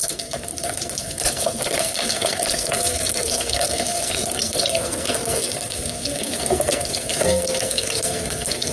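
Garlic cloves and mustard seeds frying in a little hot oil in a kadhai: a steady sizzle with frequent sharp crackles from the seeds.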